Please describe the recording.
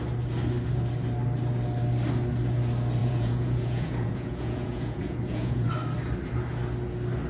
Sound effects > Other mechanisms, engines, machines
Garage Door (Closing)
My house's garage door closing for about 15.5 seconds.
garage, shutters, overhead, house, door